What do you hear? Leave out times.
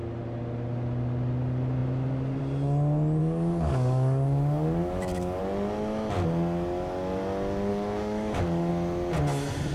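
Volkswagen Golf VII GTI's turbocharged 2.0-litre four-cylinder pulling under load on a chassis dyno through an Armytrix full exhaust.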